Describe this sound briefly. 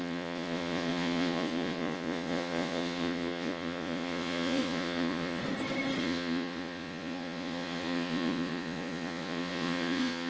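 A freight train's covered hoppers and tank cars rolling past close by: a steady, loud noise of steel wheels on the rails, with scattered clicks and a constant hum.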